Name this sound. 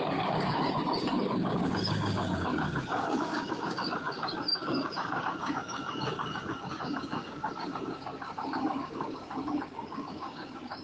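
heavy machinery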